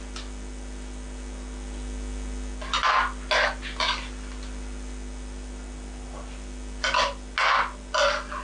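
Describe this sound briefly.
Metal utensils clinking and scraping against a metal pan and plates in several short spells, over a steady low hum of kitchen equipment.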